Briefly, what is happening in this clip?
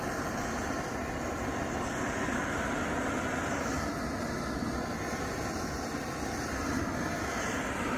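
Propane weed-burner torch burning with a steady roar, its flame played over the wooden boards of a nesting box to char them.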